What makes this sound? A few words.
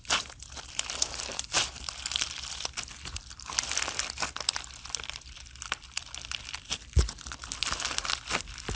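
slime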